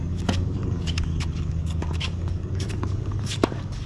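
A tennis ball bounced on a hard court before a serve, scuffing footsteps, and then a sharp racket-on-ball pop of the serve about three and a half seconds in, the loudest hit in the stretch. A steady low hum runs underneath.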